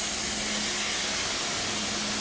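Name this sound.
steam locomotive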